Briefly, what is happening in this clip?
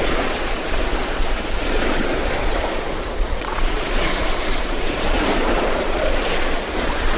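Sea waves washing on the shore in a steady wash of noise, with wind buffeting the microphone.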